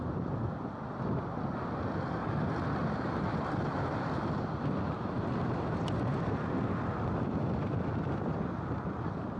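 Wind buffeting the microphone of a camera mounted on the roof of a moving camper, a steady, rumbling rush mixed with road noise from the vehicle.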